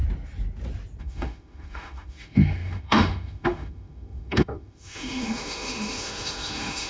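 A few sharp knocks and handling noises, then a bathroom sink faucet turned on about five seconds in and running steadily as a toothbrush is wetted under the stream.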